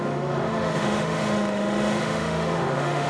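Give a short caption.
Ford 427 Windsor small-block V8 with FAST EZ EFI running on an engine dyno, heard through the test cell's tall exhaust stacks.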